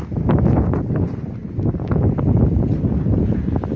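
Strong wind buffeting the phone's microphone: a loud, uneven low rumble.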